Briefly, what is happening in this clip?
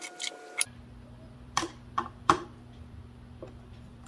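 Hand screwdriver working the small metal screws of a graphics card, with the clicking and ticking of the driver, screws and card parts.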